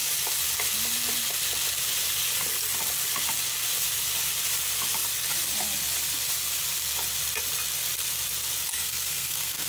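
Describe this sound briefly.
Chicken, onion and carrot sizzling as they stir-fry in a nonstick pan, with the scrape and click of chopsticks turning the pieces. The sizzle eases slightly as it goes on.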